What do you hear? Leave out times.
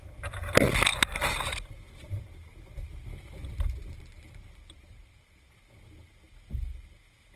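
Canoe being paddled through floodwater, heard from a camera on its bow.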